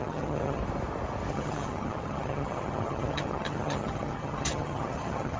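Vehicle driving through snow: a steady rumble of engine and road noise, with a few faint clicks between about three and four and a half seconds in.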